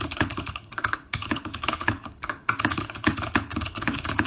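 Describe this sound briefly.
Fast typing on a mechanical keyboard with Zeal Clickiez switches in clicky mode, in a plastic BBOX60 case: a dense stream of clicky keystrokes.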